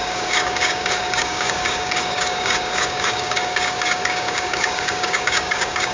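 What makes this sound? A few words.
fiberglass brush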